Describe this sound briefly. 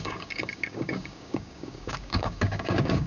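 Needle-nose pliers and small wire eyes being worked into a wine cork by hand.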